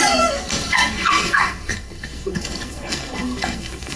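A woman's short, high-pitched squeals of laughter, three quick ones about a second in, after a rustle of paper signs being flipped at the start.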